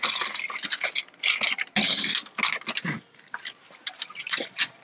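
A ring of keys jingling and clicking in a brass deadbolt as a door is unlocked: irregular small rattles and metal clicks.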